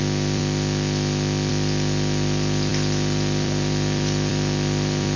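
Steady electrical hum with a buzzy edge over faint hiss, unchanging throughout: mains hum picked up by the recording setup.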